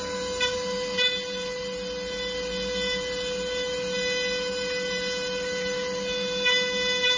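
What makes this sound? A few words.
CNC machine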